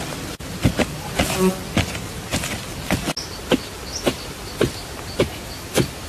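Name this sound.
digging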